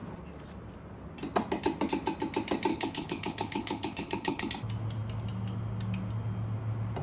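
Rapid mechanical clicking, about eight clicks a second, for some three seconds. It stops as a steady low hum starts.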